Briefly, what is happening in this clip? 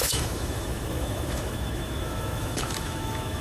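Film soundtrack of a tense standoff: a low steady background rumble with about five short sharp clicks and scuffs of boots stepping on dry dirt.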